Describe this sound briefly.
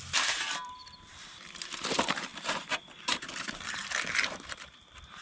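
Aluminium foil crinkling and rustling as a foil-wrapped pork roast, just taken out of campfire coals, is torn open by hand.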